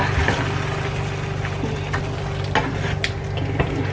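A spatula stirring a simmering sweet-and-sour sauce around fried fish in a nonstick frying pan, with soft bubbling and a few light knocks and scrapes of the spatula against the pan, over a low steady hum.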